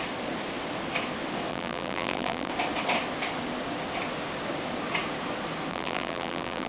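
Steady hiss of rain with irregular sharp ticks, about eight of them, of drops striking the corrugated roof.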